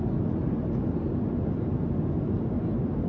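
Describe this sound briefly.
Steady cabin noise of a Boeing 737-700 heard from a passenger seat: its CFM56-7B jet engines and the airflow over the fuselage make an even, low rumble with no change in pitch or level.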